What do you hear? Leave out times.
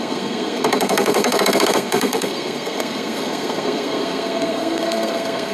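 Hammer tapping a nail into a wooden fence board.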